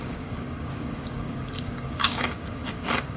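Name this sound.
chip bag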